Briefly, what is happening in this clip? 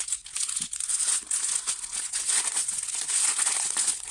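Plastic packaging crinkling as the small plastic bags of diamond-painting drills are handled.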